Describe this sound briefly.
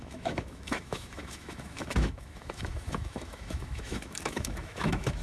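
Irregular footsteps of people running on pavement, mixed with knocks and thuds.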